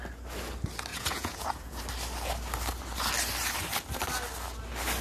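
Stiff greeting card being handled and opened: irregular soft paper rustles with a few light taps.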